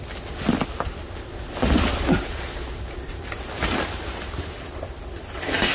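A multi-stemmed shrub being pulled out of the ground by hand: roots tearing loose, soil crumbling and stems rustling, in four separate bursts, the loudest about one and a half seconds in.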